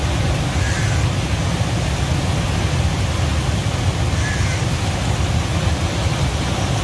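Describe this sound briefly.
Steady rushing of the flooded Vamsadhara river's fast, turbulent brown water, with a deep continuous rumble.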